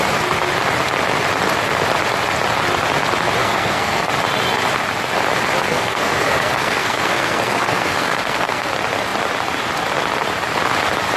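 Heavy rain pouring steadily onto a flooded road, a dense, even hiss of drops striking standing water.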